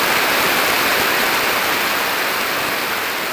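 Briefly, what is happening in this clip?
Running motor bearing heard through the Ultraprobe 10,000 ultrasonic detector at 30 kHz, picked up by its RAS-MT magnetic transducer: an even rushing hiss.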